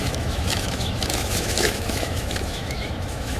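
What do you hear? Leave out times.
Steady low outdoor rumble with scattered light clicks and rustles, the sort made by handling at an open car window.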